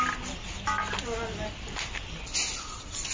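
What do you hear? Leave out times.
Knife scraping and tearing the skin off a whole chicken.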